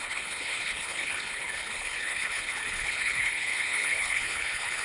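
Steady wash of pool water splashing and lapping at the surface, heard from a camera held at the waterline.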